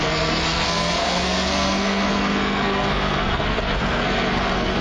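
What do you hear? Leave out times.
2011 Corvette Z06's 7.0-litre LS7 V8, heard through its factory exhaust from between the mufflers, at a steady, light-throttle cruise.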